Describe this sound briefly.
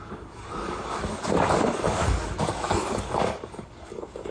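Handling noises from a fishing backpack being packed with tackle: rustling and soft knocks and bumps at irregular intervals.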